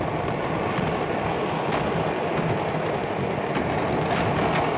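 A fireworks market's stock going off all at once in a mass explosion: a loud, continuous crackling rumble with many sharp cracks and bangs scattered through it.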